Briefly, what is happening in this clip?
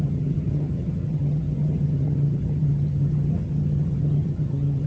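Electric commuter train running past, a steady low rumble.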